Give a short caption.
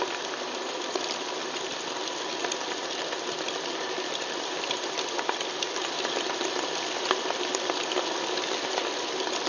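Sound installation of 51 prepared DC motors jerking ropes so that hanging 25 cm cardboard sticks tap and scrape on the floor: a dense, steady patter of many small clicks, under a faint steady hum.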